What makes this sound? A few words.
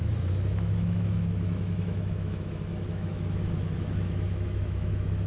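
car engine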